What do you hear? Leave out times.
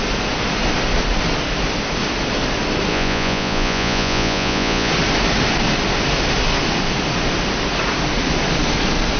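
Wind buffeting the microphone, a loud steady rumble.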